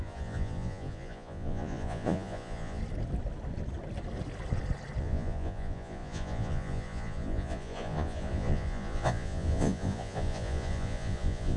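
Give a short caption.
Wind buffeting the microphone and choppy waves slapping against a small boat's hull, with a few sharp knocks and clatters from handling the gear aboard.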